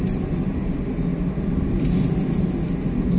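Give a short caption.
A car on the move: steady, low rumble of engine and road noise.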